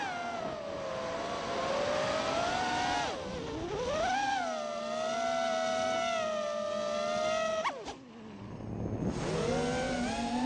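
Four T-Motor F60 Pro 2500 kV brushless motors on a 5-inch FPV quad spinning DAL Cyclone 5046 props, a pitched whine that rises and falls with the throttle. About eight seconds in the pitch drops sharply as the throttle is chopped, then climbs back as the throttle is punched again.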